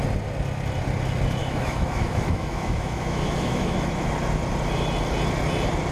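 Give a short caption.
Mahindra Centuro motorcycle on the move along a paved road: its engine running steadily under a heavy rumble of wind buffeting the microphone.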